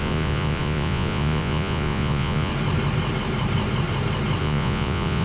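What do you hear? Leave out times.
Ford 6.0 Power Stroke V8 turbodiesel of a 2004 F-450 Super Duty starting and running at idle, heard from inside the cab.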